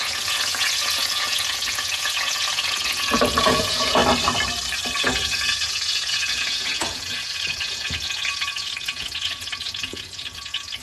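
Hot olive oil sizzling in a frying pan where breaded chicken cutlets are frying, a steady crackling hiss that fades over the last few seconds. A few soft knocks come about three and a half seconds in.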